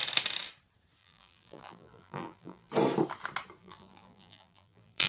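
Hot glue gun's plastic housing handled and prised apart once its screws are out: irregular plastic clicks, knocks and rubbing, loudest just at the start and again about five seconds in.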